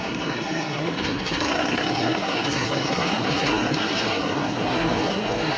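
Radio-controlled toy bulldozer running on its tracks over dirt and leaves, a steady engine-like running sound.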